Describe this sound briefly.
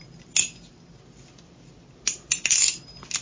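Mako V4 clone balisong trainer being flipped for a sound test: its anodized aluminium handles and bushing pivots clack shut and open in sharp metallic clicks at irregular intervals.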